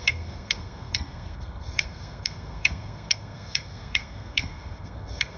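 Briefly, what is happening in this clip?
Flint and steel being struck to throw sparks onto char cloth.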